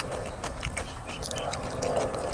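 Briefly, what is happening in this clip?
Close-up mouth sounds of a raw green vegetable stalk being bitten and chewed.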